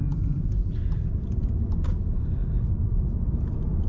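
Steady low rumble of a Mk7 Volkswagen Golf R's engine and tyres on the road, heard from inside the cabin while driving, with scattered faint ticks.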